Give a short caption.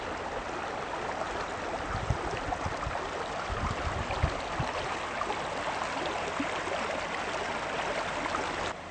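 Shallow river water rushing over stones and gravel, a steady, even rush.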